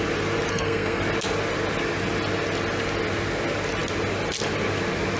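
Aluminium foil crackling in two brief sharp clicks, about a second and a half and nearly four and a half seconds in, as cut pieces of rolled wheat dough are peeled off it, over a steady low hum.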